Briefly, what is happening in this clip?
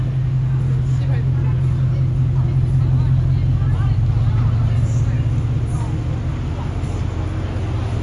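Street ambience.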